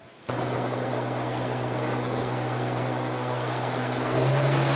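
Fishing boat's engine running under way, a steady drone with the rush of spray from the hull and some wind on the microphone. It starts abruptly about half a second in, and the engine note rises a little about four seconds in.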